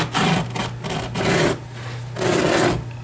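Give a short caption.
Loop pile cutter drawn through carpet backing along a seam in a series of short, rough cutting strokes.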